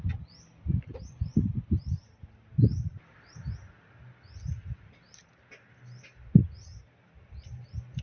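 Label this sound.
bird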